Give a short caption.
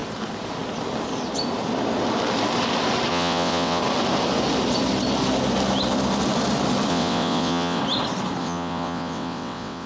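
Outdoor ambience.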